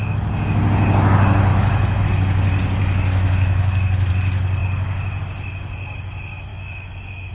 neoscenes: night peepers on the road
CO, USA